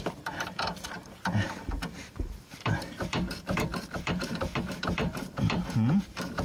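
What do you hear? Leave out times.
A spanner turning the threaded rod of a coil spring compressor on an SUV's rear coil spring: a run of small, irregular metal clicks.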